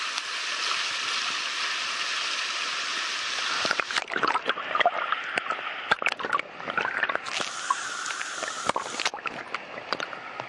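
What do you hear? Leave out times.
Swollen creek in flood, fast brown water rushing and churning around tree trunks with a steady rushing noise.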